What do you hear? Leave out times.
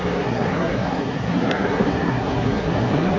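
A vehicle engine idling with a steady low hum, over street traffic noise.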